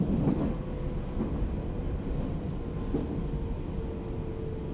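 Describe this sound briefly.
Electric train heard from inside the carriage, which the uploader takes for a JNR-built 413 series with resistance control, slowing down.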